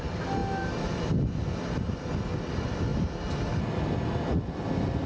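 Ship's deck crane and machinery running with a steady low rumble while an Argo all-terrain vehicle is craned over the side onto sea ice, with a couple of brief faint tones near the start.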